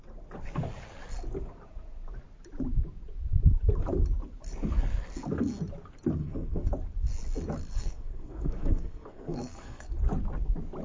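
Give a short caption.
Wind buffeting the microphone and choppy lake water slapping and lapping against a small boat's hull, in uneven gusts and splashes.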